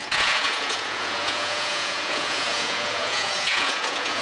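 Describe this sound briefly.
Semi-automatic screw packing machine running as it bags screws in plastic film: a loud, dense crackling clatter with many small clicks.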